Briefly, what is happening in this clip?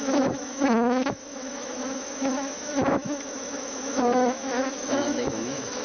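Honeybees buzzing in a dense, steady hum around a frame lifted from an opened hive, with single bees flying close past, their pitch rising and falling. Frequent short clicks and knocks run through it.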